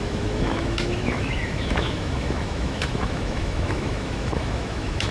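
Footsteps on a concrete path with four sharp clicks of a trekking pole tip striking the concrete, and a few faint bird chirps in the woods.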